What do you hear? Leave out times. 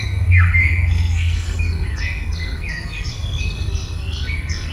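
Songbirds singing and chirping.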